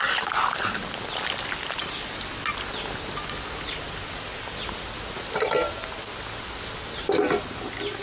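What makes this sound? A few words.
wok cooking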